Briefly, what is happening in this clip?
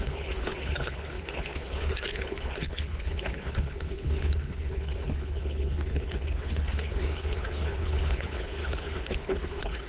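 Bicycle rolling down a rough dirt trail: tyre noise over the ground with frequent small clicks and rattles, a steady hum, and a heavy low rumble underneath.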